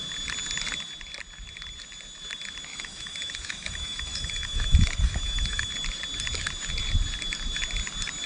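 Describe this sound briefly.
Rod and spinning reel being handled while a topwater lure is worked, with scattered clicks and low thumps. A steady high-pitched whine runs underneath.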